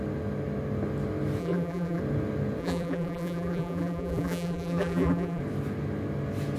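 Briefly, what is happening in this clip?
A spatula stirring a creamy sauce in a frying pan, with scattered light clicks and knocks against the pan, over a steady mechanical hum.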